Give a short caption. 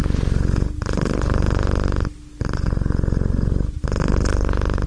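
Domestic cat purring loudly and steadily while being stroked.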